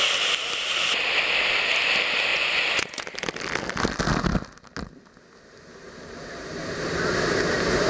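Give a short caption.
Loud, steady rush of a waterfall's falling water and spray close by.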